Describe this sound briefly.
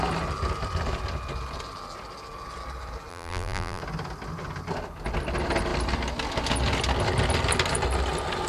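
Lego Powered Up train motors running, with a steady whine and wheels rattling on plastic track.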